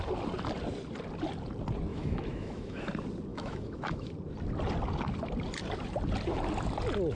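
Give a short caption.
Small waves lapping and slapping against the hull of a drifting jet ski, with a steady low rumble and scattered light clicks and knocks.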